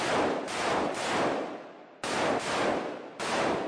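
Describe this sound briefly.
Shots from M16-pattern service rifles fired one at a time by several shooters on a firing line. About nine sharp cracks come at uneven intervals, each ringing off in a long echo.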